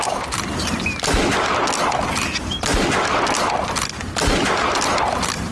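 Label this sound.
toy blaster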